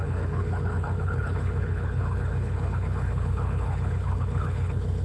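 Partenavia P-64 light aircraft's single piston engine and propeller running steadily at low power while taxiing, heard from inside the cockpit as a loud, even drone.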